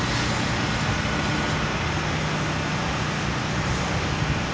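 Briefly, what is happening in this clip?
Electric streetcar standing close by, a steady low hum from its equipment over a wash of street traffic noise.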